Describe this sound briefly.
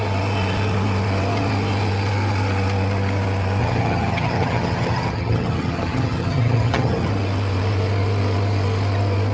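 A loader's engine running steadily with a deep hum as it carries a log.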